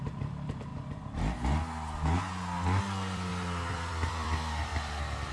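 Trail motorcycle engine running close by: it comes in about a second in with a few short throttle blips, then settles into a steady idle.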